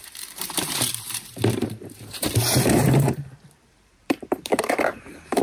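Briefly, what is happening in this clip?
Flexible heater hose and gear being handled in a plastic storage tote: irregular rustling and crinkling with scattered knocks and thumps.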